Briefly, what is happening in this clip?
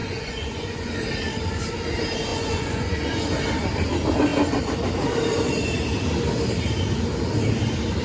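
Double-stack intermodal freight train rolling past close by: a steady rumble of wheels on rail.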